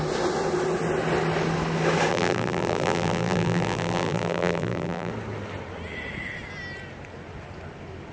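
Jet ski engine running hard to drive a flyboard's water jet, with the hiss of spray; about halfway through it winds down, its pitch falling and the sound fading as the throttle is eased and the rider sinks back into the water.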